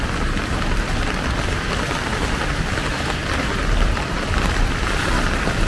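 Steady rain hitting a plastic umbrella overhead and the wet paving, an even hiss of many fine drop ticks with a low rumble underneath.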